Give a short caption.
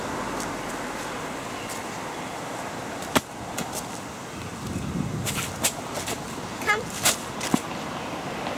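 A clear inflatable beach ball being kicked around on concrete: a handful of sharp, light slaps scattered through, over a steady outdoor background rumble.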